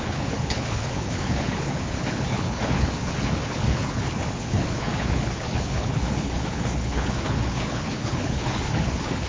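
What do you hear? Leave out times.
Steady rushing noise with a heavy low rumble: wind buffeting the microphone on a moving carousel.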